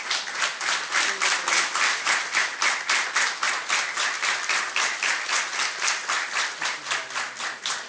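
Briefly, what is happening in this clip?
Audience applauding.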